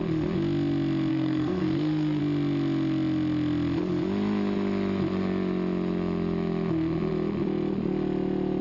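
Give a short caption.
Aermacchi Ala d'Oro 350's single-cylinder four-stroke racing engine heard onboard at full throttle.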